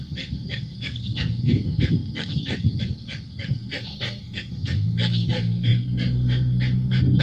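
Pit bull breathing hard in quick, even breaths, about five a second, while it hangs on and tugs a hide tied to a strap. A low steady hum comes in about four and a half seconds in.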